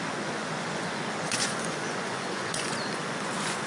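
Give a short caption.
Bark River Lil Canadian fixed-blade knife cutting into a thin tree branch.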